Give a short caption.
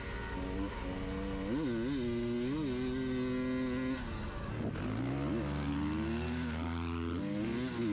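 Enduro dirt bike engine running at a steady throttle.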